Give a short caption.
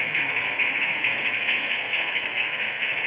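Bachmann OO gauge model express train running past: a steady rushing hiss of the train on the track, with no separate beats.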